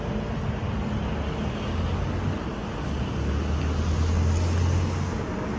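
CAF Urbos 3 light rail tram moving slowly past at a stop: a steady low hum of the running gear with wheel-on-rail noise, getting somewhat louder from about the middle on.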